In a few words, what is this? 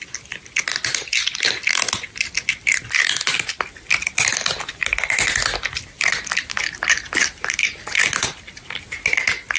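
cat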